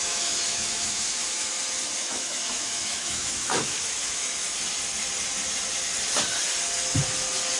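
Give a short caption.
Roomba robot vacuum running on a hardwood floor, a steady whirring hiss with a faint constant hum, broken by a few brief knocks.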